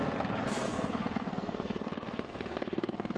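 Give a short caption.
Firefighting helicopter flying low overhead: a steady rotor beat and turbine whine.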